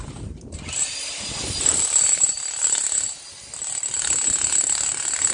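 DeWalt D25604K SDS Max combination hammer running in chisel mode, its scaling chisel rapidly hammering and chipping through built-up ice on a concrete driveway. It is a fast mechanical rattle with a steady high whine. It starts about half a second in and stops briefly near the middle before resuming.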